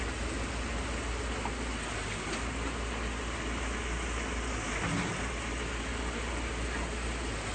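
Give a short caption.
Concrete mixer pump running: a steady mechanical drone with a deep hum underneath and a few faint clinks.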